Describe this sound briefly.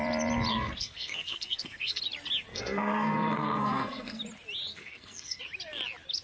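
Young calves mooing, about eight short calls in all, each rising and falling in pitch.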